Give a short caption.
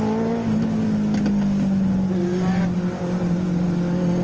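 Race car engine heard from inside the cockpit, cruising at part throttle.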